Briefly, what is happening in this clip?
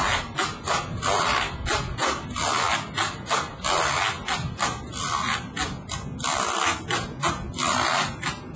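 Plastic fork scraped along the spiral binding of a book, played as a homemade scraping instrument with a ratchet-like rasp. Two single strokes come first.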